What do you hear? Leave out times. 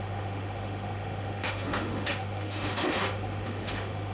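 Dishes and utensils clattering on a kitchen counter: a few sharp knocks.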